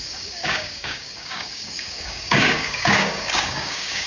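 A diver entering a swimming pool from a springboard: a loud splash about two and a half seconds in, then more splashing for about a second, over a steady hiss.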